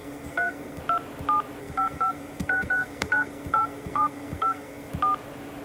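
Smartphone keypad dialing: about a dozen short touch-tone beeps, each two tones together, keyed at an uneven pace as a number is entered, over a faint steady hum.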